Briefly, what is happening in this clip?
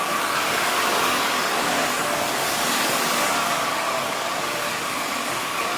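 Road traffic on a busy street: cars and motorbikes passing in a steady wash of engine and tyre noise.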